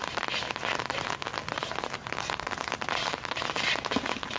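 Rain falling, with many close raindrops striking in a dense, irregular run of sharp ticks.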